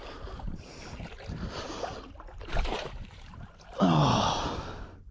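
Water sloshing around the legs of a man wading through a shallow channel. About three and a half seconds in comes a louder splash with a short, falling grunt as a hand spear is thrust into the water, a missed strike at a stingray.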